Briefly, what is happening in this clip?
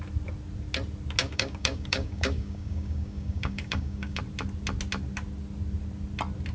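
Front-panel buttons on an Akai S5000 sampler clicking as they are pressed, in short irregular runs, over a steady low hum from the studio gear.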